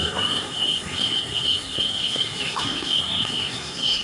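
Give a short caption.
An insect chirping steadily in a fast, even, high-pitched pulse, with a few faint clicks over it.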